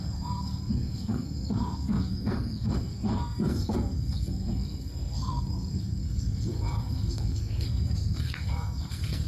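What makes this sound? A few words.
insects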